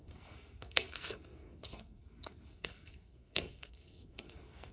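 Plastic binder page pockets and a card sleeve rustling and crinkling, with several light clicks and taps, as a photocard is handled and slid into a pocket of the page.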